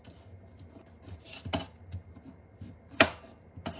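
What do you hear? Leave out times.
Kitchen knife cutting a cucumber on a cutting board: irregular knocks as the blade strikes the board, a few of them sharper.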